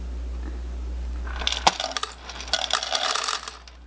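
WOPET automatic pet feeder dispensing two portions of dry kibble, the pellets clattering into its stainless steel bowl in two bursts starting about one and a half seconds in.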